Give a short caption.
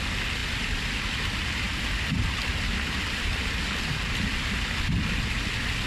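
Water cascading down a stone-stepped waterfall into a pool: a steady splashing rush, with a few brief low rumbles.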